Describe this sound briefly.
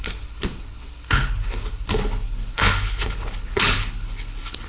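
A tarot deck being handled and shuffled by hand, giving a string of sharp card clicks and taps.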